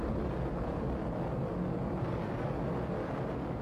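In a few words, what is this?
explosion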